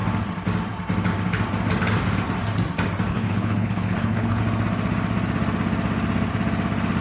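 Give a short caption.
Coleman 100cc mini bike's single-cylinder four-stroke engine being pull-started: a few short cranking pulls.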